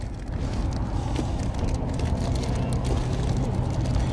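Low, steady engine rumble of a passing motor vehicle, growing louder from about half a second in, with a few faint small clicks.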